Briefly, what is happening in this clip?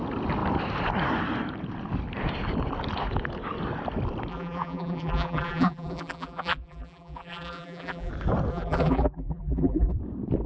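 Breaking surf whitewater rushing and splashing over a camera at water level, with sharp splashes.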